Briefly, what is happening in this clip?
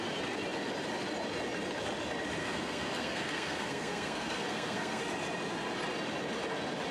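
Norfolk Southern freight train's cars rolling past on the rails: a loud, steady rumble of wheels on track that carries on unbroken.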